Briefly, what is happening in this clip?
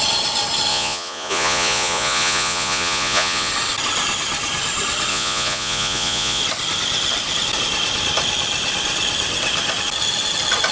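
Bandsaw blade cutting through a thick wooden block, a steady loud hiss of the cut.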